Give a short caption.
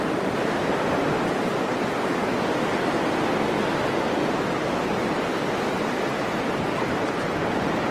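Rough sea surf breaking and washing on a beach, a steady rushing noise of waves, with wind on the microphone.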